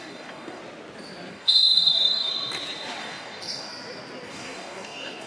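Referee's whistle: a sudden, loud, shrill blast about two seconds in, held for about two seconds, then a shorter, higher blast, stopping the wrestling bout. Voices from coaches and spectators sound underneath.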